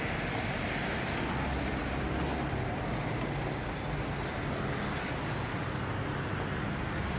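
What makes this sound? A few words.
traffic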